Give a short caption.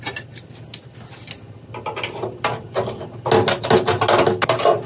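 Flexible plastic drawer-rail strips being bent and fitted into the grooves of a painted sheet-metal parts cabinet: irregular clicks, knocks and rattles of plastic against metal, in bursts with a few sharper knocks and short quiet gaps between.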